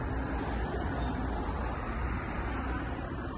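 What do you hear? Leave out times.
Steady, unbroken noise of city road traffic, heaviest in the low rumble.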